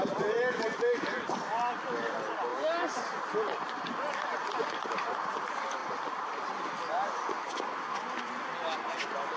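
Indistinct voices of several people talking, with a few sharp knocks of a cricket ball being played in the nets, the clearest about three and a half and four and a half seconds in.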